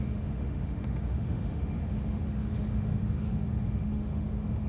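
2005 Victory Kingpin Arlen Ness Edition's V-twin engine idling steadily, an even low rumble.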